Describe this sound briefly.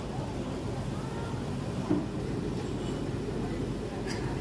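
Busy restaurant ambience: a steady rumble with indistinct chatter and an occasional sharp clink of tableware.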